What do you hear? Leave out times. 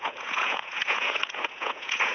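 Close-miked crunching of ice chunks layered with milk powder and mixed-berry powder, bitten and chewed: a rapid, continuous run of crisp cracks and crackles.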